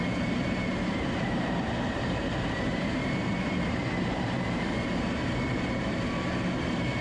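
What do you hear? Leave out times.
Jet aircraft on final approach and landing, heard from a camera mounted on its outside: a steady rush of wind and engine noise with a wavering high whine that slides down in pitch as power comes back.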